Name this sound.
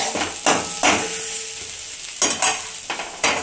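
spatula stirring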